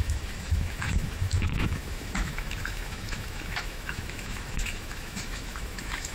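Siberian husky chewing a chew bone: faint, scattered crunches and clicks of teeth on the bone, a few sharper ones spread over several seconds.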